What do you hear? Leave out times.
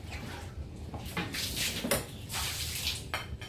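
Hot beef noodle soup being eaten from ceramic bowls.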